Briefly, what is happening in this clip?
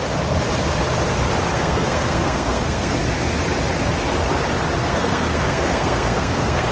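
Water rushing steadily, as from a stream or weir.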